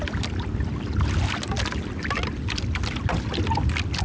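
Sea water lapping against a small wooden outrigger boat under a steady low rumble, with scattered sharp clicks and knocks as the longline and its hooks are hauled in by hand over the gunwale; the loudest knock comes about three seconds in.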